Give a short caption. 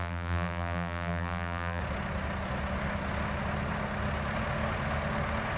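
Yanmar HS 2000 sugarcane harvester's engine running steadily.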